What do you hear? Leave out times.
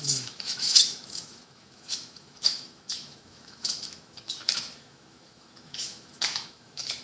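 Boiled blue crab shells and legs being cracked and picked apart by hand.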